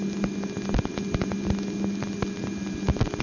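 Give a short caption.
Raw Voyager 2 plasma wave instrument audio: a steady hiss carrying a constant 2.4 kHz tone from the spacecraft power supply, with irregular thumps and clicks from the particle instruments operating on the spacecraft. A low steady hum runs underneath.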